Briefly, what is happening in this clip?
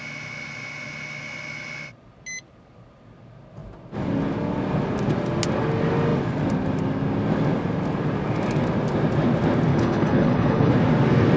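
Lockheed U-2's single jet engine: first a steady whine with a high, clear tone.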